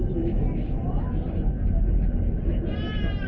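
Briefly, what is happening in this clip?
Steady low rumble of a bus running along the busway, heard from inside the cabin, with faint voices.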